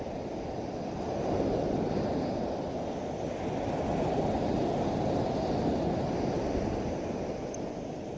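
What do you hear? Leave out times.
Sea surf breaking and washing up a sandy beach.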